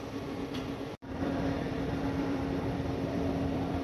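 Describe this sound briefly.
Steady hum of a stationary electric train's onboard equipment beside a station platform, with a constant low tone.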